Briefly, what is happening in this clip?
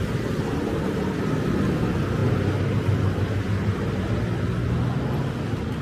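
Street traffic: cars and motorcycles running past.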